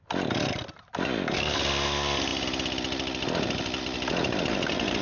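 Pro-grade two-stroke chainsaws, a Stihl MS 261 C-M and a Husqvarna 550 XP Mark II, start up loudly about a second in. They climb to full throttle and run flat out as the chains bite into logs, with a fast, even pulse to the engine note.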